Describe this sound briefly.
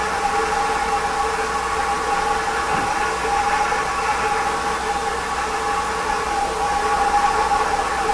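Roland CAMM-1 GS-24 vinyl cutter cutting a design: a faint, steady whine of several tones from its motors as the blade carriage and the material move back and forth, swelling and fading a little.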